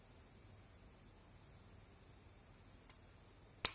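Portable induction heater with a faint, steady high-pitched whine that steps up in pitch about a second in, then two sharp clicks near the end, the second louder.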